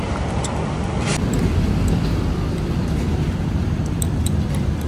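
Steady low rumble of road traffic, with a few light clicks.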